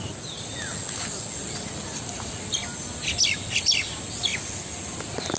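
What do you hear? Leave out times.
Rural pond-side ambience.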